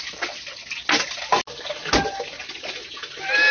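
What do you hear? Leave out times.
Bamboo poles and a bamboo shelf frame knocking and clattering as they are handled and set against a woven bamboo wall. There are scattered sharp knocks.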